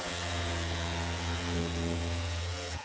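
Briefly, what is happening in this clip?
Makita cordless 18V drywall saw cutting into plasterboard ceiling.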